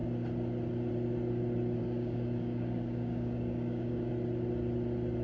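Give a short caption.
Sunbeam microwave oven running: a steady hum.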